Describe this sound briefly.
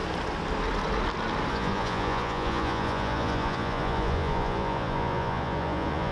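Heavy diesel tractor-trailer running and pulling away, a steady loud engine and rolling noise.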